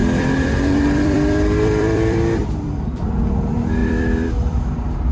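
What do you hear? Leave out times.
Toyota Chaser's turbocharged 1JZ-GTE straight-six accelerating, heard from inside the cabin.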